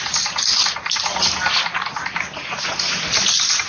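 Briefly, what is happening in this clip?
Newborn monkey suckling at its mother's nipple: faint, soft wet clicking and smacking.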